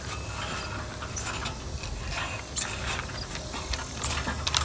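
Metal swing chains and their hangers clinking and ticking irregularly, in a few short clusters, as someone hangs from and moves hand over hand along the top bar of a swing set.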